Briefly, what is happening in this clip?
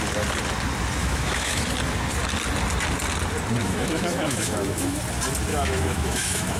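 Indistinct chatter of a small group of people.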